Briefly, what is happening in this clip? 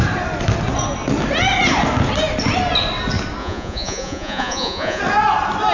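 Basketball bouncing on a hardwood gym floor amid sneakers squeaking in short high chirps, with players and spectators shouting, all echoing in the gym.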